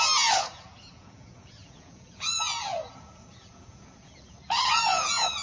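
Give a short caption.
Cranes calling.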